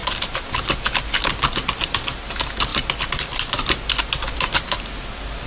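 Typing on a computer keyboard: a quick, uneven run of key clicks that thins out and stops about four and a half seconds in, over a steady low hum.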